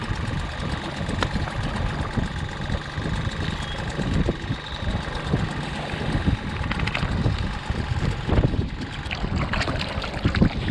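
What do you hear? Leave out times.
Wind buffeting the microphone in gusts, over the wash of water around a small inflatable boat, with scattered small knocks from handling.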